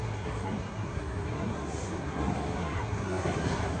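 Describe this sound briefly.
Commuter train running, heard from inside the passenger car: a steady, loud rumble of wheels and motors with no break, and faint voices over it.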